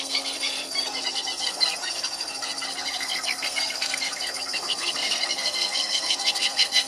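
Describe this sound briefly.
A dense, continuous chorus of rapid high chirps and trills from wild animals, with a faint steady hum underneath.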